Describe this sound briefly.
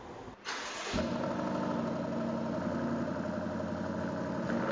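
BMW M550i's twin-turbo V8 revved while standing, first through the stock exhaust with its flaps open: several short blips.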